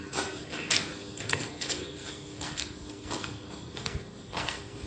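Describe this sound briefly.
A flock of young Australorp chickens pecking feed from a pan: rapid, irregular taps of beaks on the dish.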